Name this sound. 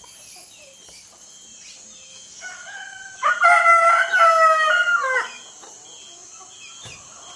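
rooster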